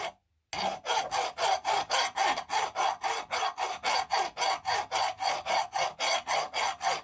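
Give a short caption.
Hand file rasping across a rusty twisted iron axe handle in quick, even back-and-forth strokes, scraping off the rust.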